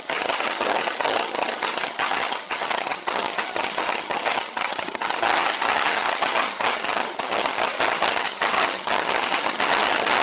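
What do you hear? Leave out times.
A long string of firecrackers going off in a rapid crackle of bangs.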